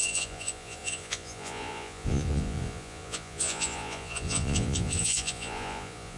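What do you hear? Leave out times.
Steel cylinder-head bolts clinking and jangling against each other in a hand as they are drawn out of a VAZ-21126 engine's head one after another, with repeated sharp metal ticks in bouts and a few dull handling thumps between them.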